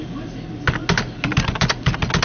Saint-Nazaire, France - La Tribu par Céleste
Le son des claviers représente pour moi l'ambiance de la Tribu. Une ambiance studieuse ! Céleste, Radio La Tribu.